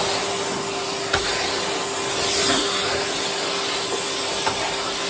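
Cylinder vacuum cleaner running steadily while its wand is worked over carpeted stairs: a constant motor whine over the rush of suction, with a couple of faint knocks.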